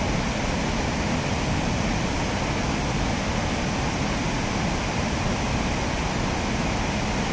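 Rhine Falls waterfall: a steady, even rush of white water pouring and churning into the plunge pool below.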